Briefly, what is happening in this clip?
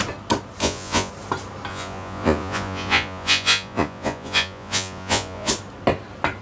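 Heavy meat cleaver chopping roast meat on a wooden chopping block.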